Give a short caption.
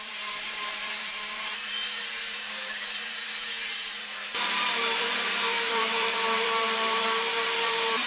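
Handheld rotary grinder whining with a gritty rubbing hiss as it grinds old wheel-weight adhesive and sands the edges of an aluminium alloy wheel.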